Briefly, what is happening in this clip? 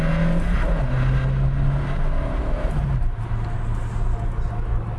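Renault Megane Coupe driving on the road, engine and road noise loud.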